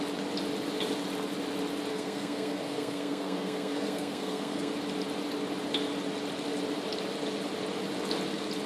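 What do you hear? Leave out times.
Vegetable Manchurian balls deep-frying in hot oil in an iron wok: a steady sizzle with scattered sharp pops and crackles, over a steady low hum.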